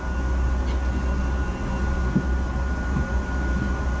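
Double-decker bus engine idling while the bus stands still: a steady low rumble heard from inside on the upper deck, with a thin steady high whine above it.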